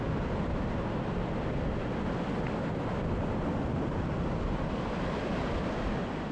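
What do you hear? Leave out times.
Surf breaking and washing on a sandy beach, a steady rushing wash of waves.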